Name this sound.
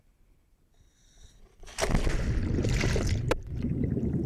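splash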